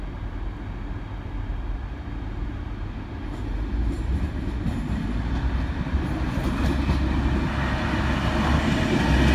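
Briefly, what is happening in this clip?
DB Class 612 diesel multiple unit pulling out under power.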